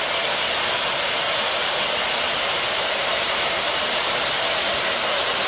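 Parkside sliding mitre saw's electric motor running steadily at speed with the blade not yet in the wood, an even whirring hiss. Two sharp clicks about a third of half a second in.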